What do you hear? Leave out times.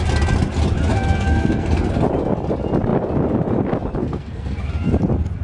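Drag-racing car engine idling with a steady low rumble in the staging lanes, with people talking nearby.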